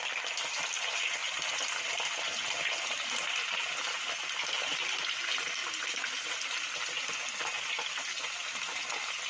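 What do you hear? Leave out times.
Sabudana vadas (sago and potato patties) frying in hot oil over a medium flame: a steady sizzle peppered with many small crackling pops.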